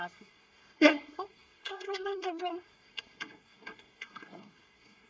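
Short vocal sounds: a click, a brief "oh", a loud sharp cry, then a held, wavering note lasting about a second, followed by scattered faint short sounds. No engine is running.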